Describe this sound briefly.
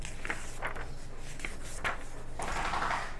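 Glossy magazine pages being turned and handled.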